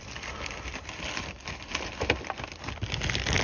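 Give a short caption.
Cardboard toy boxes and plastic bags being rummaged through by hand.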